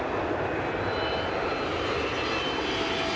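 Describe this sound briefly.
Twin-engine jet airliner flying low overhead.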